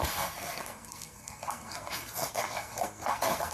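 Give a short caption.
Packing tape and clear plastic wrap being torn and peeled off a cardboard box: irregular crinkling and rustling with sharp cracks.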